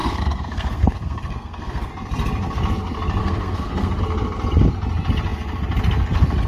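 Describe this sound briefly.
Tractor diesel engine running steadily while pulling a mulch-film laying implement across raised beds.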